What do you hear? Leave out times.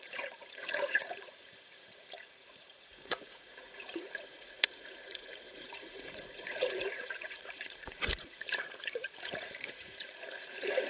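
Water heard by a camera held underwater.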